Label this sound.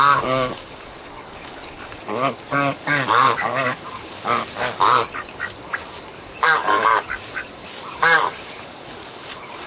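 goose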